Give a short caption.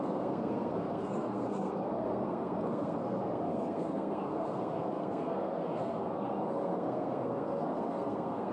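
Airbus A350-900's Rolls-Royce Trent XWB jet engines running as it slows on the runway after landing.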